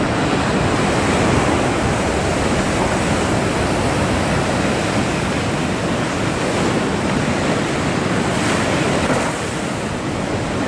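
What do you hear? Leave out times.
Breaking ocean surf and rough sea water, a steady loud rush of waves.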